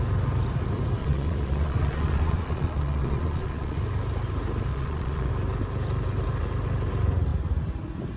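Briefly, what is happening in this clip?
Steady outdoor road-traffic noise of cars and motorbikes, with a few vehicles passing close.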